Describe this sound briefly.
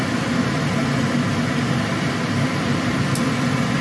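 Steady low rumble of a steamer wok on a lit stove, with water boiling under the steaming rack.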